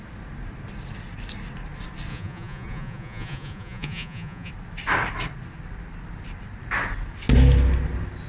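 Paper and plastic sticker sample cards handled in the hands, with faint light rustling and two short swishes about four and a half and six and a half seconds in. A single sharp knock about seven seconds in is the loudest sound.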